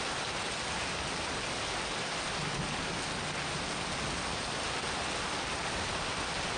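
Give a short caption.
Steady rain pouring onto a wet paved yard and patio roof during a thunderstorm.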